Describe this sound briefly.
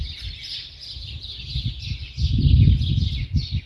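Small birds chirping.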